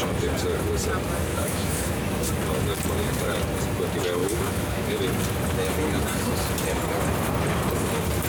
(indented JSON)
{
  "title": "Almeirim, on the train to Porto - ticket inspection",
  "date": "2013-09-29 12:18:00",
  "description": "ticket inspector going along the carriage, clipping tickets, talking to some of the passengers, announcing incoming station. train stops for a brief moment at the station.",
  "latitude": "39.23",
  "longitude": "-8.68",
  "altitude": "12",
  "timezone": "Europe/Lisbon"
}